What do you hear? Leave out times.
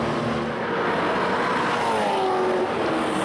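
Sports and race car engines moving through a race-track pit lane one after another.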